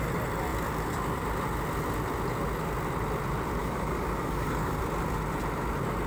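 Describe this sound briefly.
Combine harvester's engine running steadily as it harvests.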